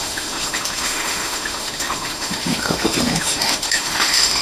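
Metal ladle scraping and clinking against a nonstick pan as a piece of beef is scooped out of the simmering curry, with one sharp clink about four seconds in. The curry simmers under it with a steady low hiss.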